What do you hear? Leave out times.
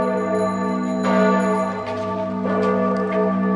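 Church bells of Giotto's Campanile, the bell tower of Florence Cathedral, pealing.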